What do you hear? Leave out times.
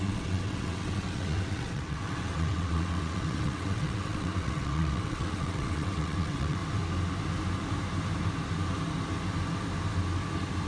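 A steady low mechanical hum.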